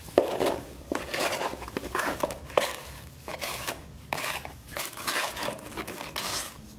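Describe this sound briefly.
A steel margin trowel stirring and scraping wet concrete patching mix in a cut-down metal paint can.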